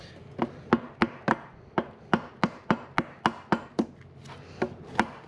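Dead blow hammer tapping a rubber grease seal into the steel bearing carrier bore, about three to four sharp blows a second with a short pause about two seconds in. The seal is going in crooked and is being worked in with repeated light taps.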